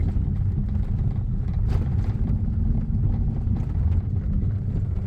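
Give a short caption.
Steady low rumble of a car driving over an unpaved dirt road, heard from inside the vehicle.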